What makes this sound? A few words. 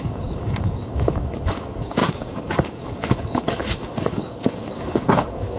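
footsteps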